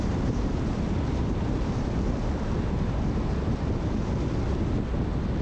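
Steady rush of wind buffeting the microphone together with road noise from a vehicle travelling at speed on a highway.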